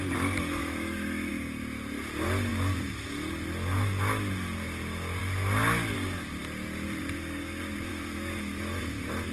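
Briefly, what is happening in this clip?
Can-Am Renegade 800R ATV's V-twin engine running hard and steady as it ploughs through deep mud and water, with splashing spray.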